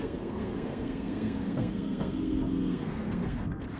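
Suburban electric multiple-unit (EMU) local train running into a platform: a steady rumble with a low motor hum and a few wheel clicks over the rail joints.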